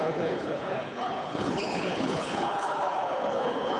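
Overlapping voices echoing in a large sports hall, with scattered thuds. A thin steady high tone comes in about halfway through.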